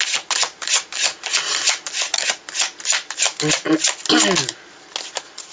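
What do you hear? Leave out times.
A tarot deck shuffled by hand.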